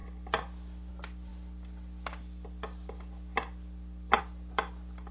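Small, sharp, irregular metal clicks and taps as wire ends are set into the alligator clips of a helping-hands stand and the clips are adjusted, about seven in all, the loudest about four seconds in. A low steady hum runs underneath.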